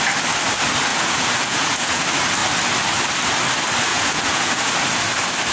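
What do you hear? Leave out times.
Heavy rain falling, a steady hiss.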